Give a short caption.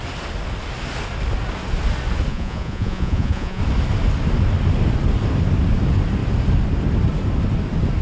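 Wind noise on the microphone over the wash of water from passing boats' wakes, with no clear engine note.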